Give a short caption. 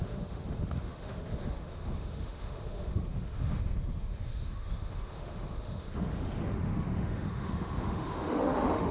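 Wind rushing over an action camera's microphone on a moving bicycle, with a low rough rumble underneath.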